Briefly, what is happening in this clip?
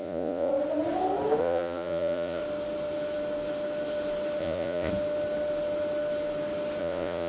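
Electric motor and gear drive of a shaper-mounted vertical lathe attachment starting up after a click.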